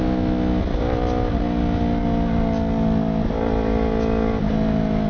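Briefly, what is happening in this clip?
Yamaha YZF-R3's 321 cc parallel-twin engine through a full Akrapovic exhaust, heard from the rider's seat while riding.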